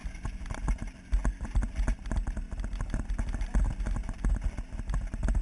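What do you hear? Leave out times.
Triumph Tiger motorcycle being ridden up a loose gravel track.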